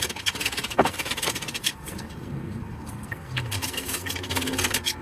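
Ratchet socket wrench clicking in rapid runs as lug nuts are backed off a steel wheel, then a few scattered metallic clinks as the loosened nuts are handled off the studs.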